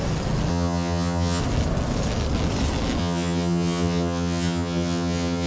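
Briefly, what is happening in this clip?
Steady rumbling background noise of an airport check-in hall.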